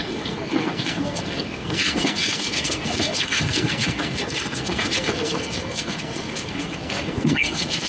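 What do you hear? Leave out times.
Bedding rustling and flapping as a blanket is shaken out and a bedsheet is spread and smoothed over a bed.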